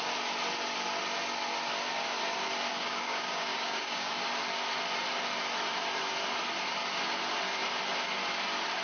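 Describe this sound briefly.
Gekko InLine Spinner centrifugal gravity concentrator running in concentrating mode, its ribbed bowl spinning with slurry feeding in: a loud, steady whirring rush with several steady hum tones underneath.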